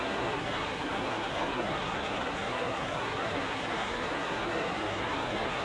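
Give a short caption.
Loud steady hiss with a faint steady hum underneath, unchanged throughout, as carried on the audio of the RC plane's analog FPV video feed.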